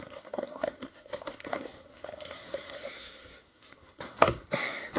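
Cardboard gift box being handled and opened: rustling and scraping of card with scattered light knocks, and one sharper knock about four seconds in.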